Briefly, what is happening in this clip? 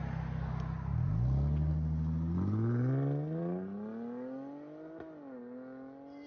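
2017 Jaguar F-Pace's supercharged 3.0 L V6 through a Dynomax Bullet exhaust: a steady low drone.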